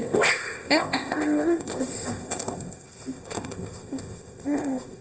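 Young puppies whimpering and squealing: a high squeal about half a second in, a string of whines just after, and another short whine near the end.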